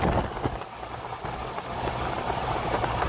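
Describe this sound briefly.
Wind gusting over the microphone: a low rumble with irregular, noisy blasts.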